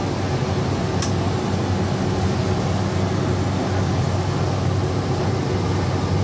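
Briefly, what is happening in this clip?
Steady drone of a Cessna Caravan's turboprop engine and propeller in flight, heard inside the cockpit: a low hum of even pitch under a constant rushing noise.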